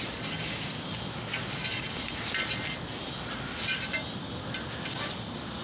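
Soft nylon strap being handled and looped around an e-bike's front fork: light rustling and a few small clicks over a steady background hiss.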